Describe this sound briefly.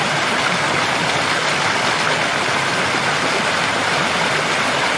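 Running water of a shallow rocky stream: a steady, even rush with no breaks.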